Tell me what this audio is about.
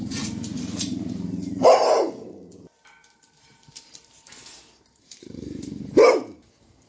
Sound effects > Animals
ANMLDog-Samsung Galaxy Smartphone, CU Aggresive Dog Barks and Snarls, Distant Wind Chimes Nicholas Judy TDC
Aggressive dog barking and snarling with some wind chimes in distance. Performed by Brionna's dog, Avery.
aggresive, barking, distance, dog, Phone-recording, snarling, wind-chimes